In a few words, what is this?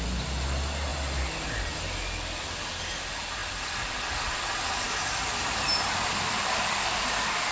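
model train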